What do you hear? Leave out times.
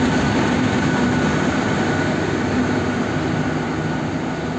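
M62-class diesel locomotive running light past at speed.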